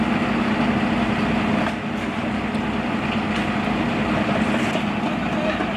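Fire engine's diesel engine running steadily at idle, with a constant hum under a steady rush of noise.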